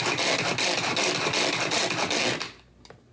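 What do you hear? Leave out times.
Manual pull-cord food chopper being pulled again and again.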